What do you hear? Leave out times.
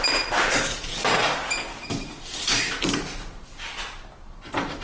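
Handling sounds from measuring out a plywood sheet: a tape measure drawn out and moved across the plywood, with a run of scraping, rustling bursts.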